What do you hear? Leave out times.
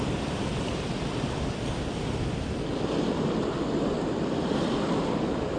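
Ocean surf breaking and washing over coastal rocks in a steady wash of noise, with wind rumbling on the microphone.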